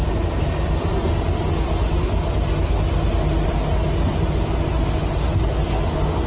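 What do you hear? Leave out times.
Miami Metrorail train running along its elevated track, heard from inside the front cab: a steady low rumble of wheels on rail with a steady hum over it.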